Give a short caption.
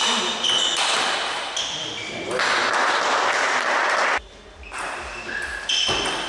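Celluloid-type table tennis ball clicking sharply off bats and table in a quick rally.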